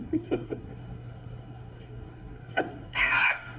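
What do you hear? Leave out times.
A woman's laughing reaction to a mouthful of cake.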